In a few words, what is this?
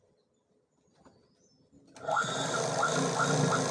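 sewing machine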